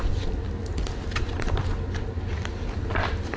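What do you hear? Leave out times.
Scattered light clicks and paper rustles of a picture book being handled close to the microphone, over a low steady hum.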